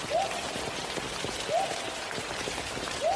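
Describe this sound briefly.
Steady rain.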